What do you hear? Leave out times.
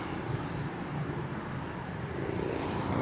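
Road traffic on a multi-lane city street: cars and motorbikes going by in a steady wash of engine and tyre noise.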